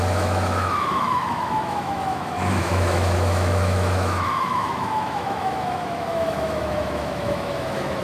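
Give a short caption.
Mercedes-Benz 1721 bus's turbo-diesel engine fitted with a whistle insert ('pente') in its KKK K27 turbocharger, heard from inside the moving bus.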